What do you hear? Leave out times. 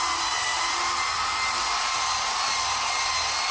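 Electric rotary polisher with a foam pad running against a truck's painted cab panel, machine-polishing the paint: a steady high motor whine that wavers slightly in pitch.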